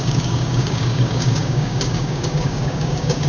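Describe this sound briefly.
Aristo-Craft G-scale 0-4-0T model train running on brass track: a steady low motor and wheel rumble.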